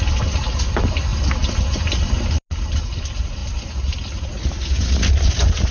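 Pot of yukgaejang (spicy beef soup) boiling on a portable gas stove, bubbling with faint pops over a steady low rumble. The sound cuts out for a moment near the middle, and a few low bumps come near the end.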